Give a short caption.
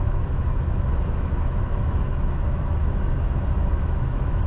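Semi-truck's diesel engine and road noise heard from inside the cab, a steady low drone that holds even throughout.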